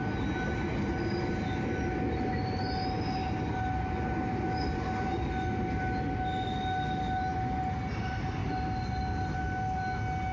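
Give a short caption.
Electric commuter train passing at close range, its wheels running over the rails with a steady high-pitched squeal that holds all the way through.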